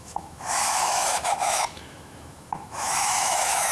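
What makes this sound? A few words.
sandpaper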